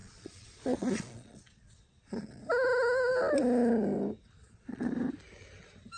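Doberman puppies about three weeks old whimpering and yelping: several short whines and one longer, wavering whine in the middle, with quiet gaps between.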